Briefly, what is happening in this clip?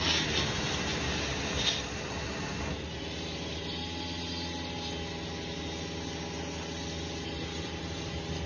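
Kärcher K3 electric pressure washer running steadily under load, its pump motor humming under the hiss of the high-pressure water jet as the car is rinsed off.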